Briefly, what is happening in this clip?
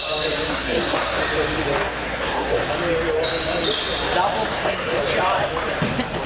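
Table tennis hall during play: celluloid-type balls clicking on tables and paddles from several matches at once, over a general murmur of voices and short high squeaks across the hall.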